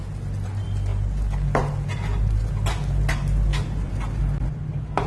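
Metal spatula stirring and scraping a thick, wet wheat-flour sheera in a non-stick pan, with a few sharp taps against the pan over a steady low hum.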